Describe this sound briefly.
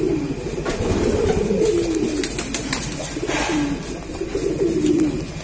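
Pouter pigeons cooing again and again, a run of low, rolling coos one after another, with a few sharp clicks and taps in between.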